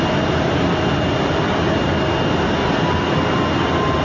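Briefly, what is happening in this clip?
CNC flatbed cutting table running while it cuts stickers.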